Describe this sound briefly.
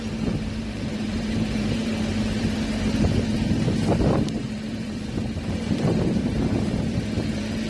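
Class 90 electric locomotive standing with its on-board equipment running.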